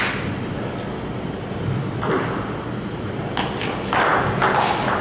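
Table tennis rally: the plastic ball clicking off rubber paddles and the table, several sharp single ticks, coming quicker near the end of the exchange.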